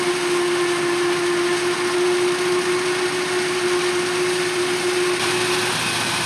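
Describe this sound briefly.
Krone BiG X 700 forage harvester chopping maize, its engine and chopping drum running steadily at work, with the tractor alongside also running.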